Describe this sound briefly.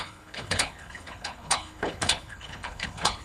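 High-lift farm jack being worked by its long handle to raise a car, its steel pins and climbing mechanism giving a quick, uneven run of metal ratchet clicks.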